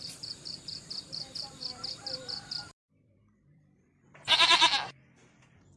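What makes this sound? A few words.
rooster, sheep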